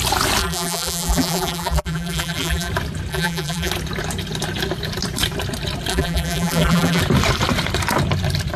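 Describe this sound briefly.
Water scooped from an earthenware jar and poured and splashed in a plastic basin as dishes are washed by hand.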